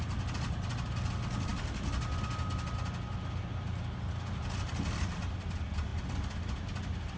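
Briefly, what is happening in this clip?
Mercedes-Benz Citaro O530 bus running along the road, heard from inside the passenger cabin: a steady low engine and road drone. A thin whine comes and goes over it.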